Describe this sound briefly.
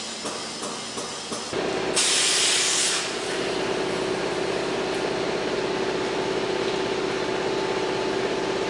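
Pneumatic tire changer at work on a truck tire.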